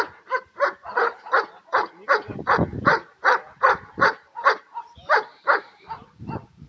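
German shepherd barking repeatedly at a man in protection training, about three sharp barks a second, keeping up a steady rhythm.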